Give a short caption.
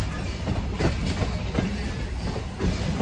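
Passenger train coach rolling along the track, heard from inside the car: a steady low rumble with irregular clicks and knocks from the wheels on the rails.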